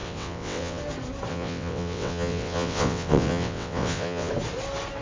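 Stiff bristle brush scrubbing thick paint onto a stretched canvas in a run of short, scratchy rubbing strokes, the strongest about two and a half seconds in.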